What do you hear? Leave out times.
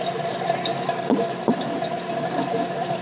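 Aquarium water dripping and trickling over a steady hum.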